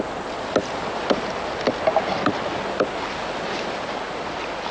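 A tool striking a palm log in a steady rhythm, about two blows a second, six in all, stopping about three seconds in, over a steady background hiss of surf.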